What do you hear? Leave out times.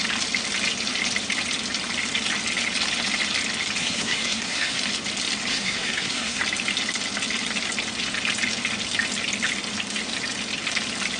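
Flour-coated chicken pieces (karaage) frying in shallow oil in a frying pan.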